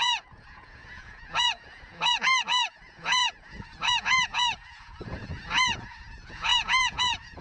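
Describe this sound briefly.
Flock of snow geese calling.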